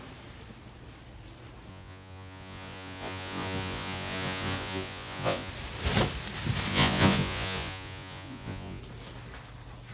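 Handling noise: a rustling hiss that swells through the middle, with a few sharp clicks at its loudest, then scattered small ticks.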